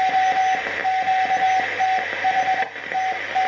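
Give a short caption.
Incoming Morse code (CW) from a shortwave receiver's speaker: one steady-pitched tone keyed in dots and dashes over constant band hiss. The distant station is sending a 579 signal report, his name and his location.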